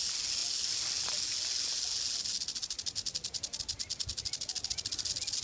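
Rattlesnake rattling its tail: a steady, high, hissing buzz that turns into a fast pulsing from a little under halfway through until near the end. It is the snake's defensive warning at being approached.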